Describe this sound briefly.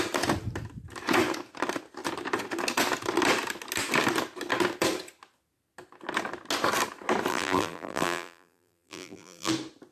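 Thin clear plastic packaging crackling and crinkling in dense bursts with short pauses, as it is cut open with scissors and an action figure is pulled from its blister tray.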